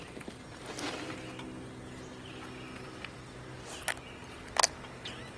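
Softshell steamer clam shells clicking against each other as they are set one by one onto a pile of seaweed in a pot, with two sharp clicks about three and a half and four and a half seconds in, over a faint low hum.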